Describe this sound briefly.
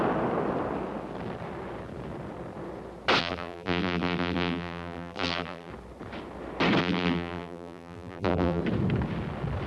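Battle sounds of gunfire and exploding shells.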